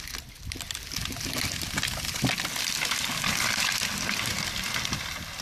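Dry branches and twigs snapping and crackling in irregular sharp cracks, over a low rustle, with a denser run of crackling about halfway through.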